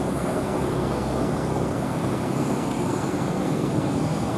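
A motor vehicle's engine running steadily, with road noise.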